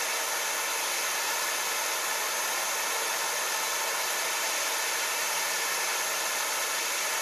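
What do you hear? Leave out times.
Gas torch flame burning with a steady hiss, held on a case-hardened steel padlock shackle to heat it toward a red glow for annealing.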